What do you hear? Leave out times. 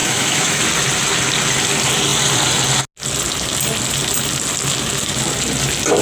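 Marinated chicken pieces sizzling steadily in hot oil in a metal kadai.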